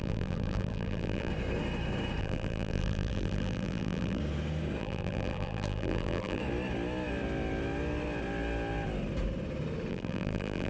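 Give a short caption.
Small vintage motorcycle engine running close by, idling and riding slowly, revving up and easing off several times.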